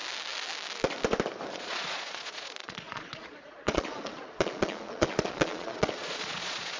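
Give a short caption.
Professional Firebase multi-shot fireworks cake firing.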